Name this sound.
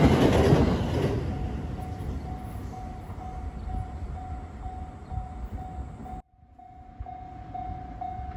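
train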